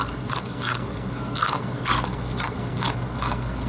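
Chewing a mouthful of Xtra Flamin' Hot Stax potato crisps: a run of irregular crunches, about three a second.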